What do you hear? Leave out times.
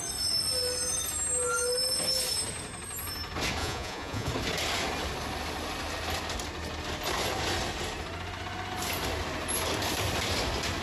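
Automated side-loader garbage trucks working curbside bins: diesel engines running, with a steady whine and repeated knocks and bangs as the cans are handled.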